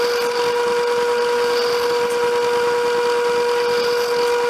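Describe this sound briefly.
Drill press motor running steadily while a 5/64-inch bit drills a row of small holes in a board. It makes a constant high hum with a thin whine above it.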